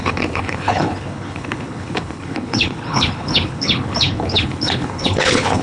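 A bird calling in a run of about eight short, high notes, each falling in pitch, roughly three a second. Beneath it is the soft rustle of hands crumbling dry fishing groundbait in a plastic basin, with a brief louder rustle near the end.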